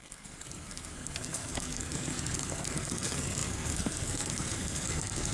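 A crackling, hissing noise with many small sharp pops that fades in after a brief silence and grows steadily louder.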